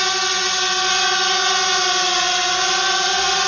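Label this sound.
quadcopter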